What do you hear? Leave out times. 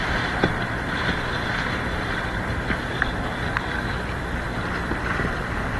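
Kayak running down river riffles: water rushing and splashing against the bow.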